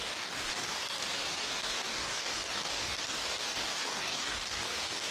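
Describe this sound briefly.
Steady rain falling on forest leaves: an even hiss of rainfall with many individual drops ticking sharply on the wet foliage.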